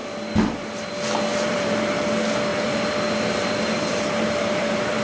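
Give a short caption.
Bosch GAS 35 L AFC dust extractor running with a steady whine.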